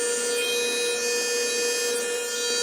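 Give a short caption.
Small airbrush compressor running with a steady hum.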